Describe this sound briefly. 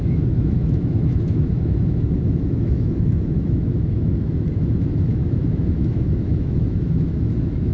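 Steady, loud cabin rumble of a Boeing 777-300ER rolling on the ground, heard from a seat behind the wing: the GE90-115B engines running together with the wheels rolling, at an even level throughout.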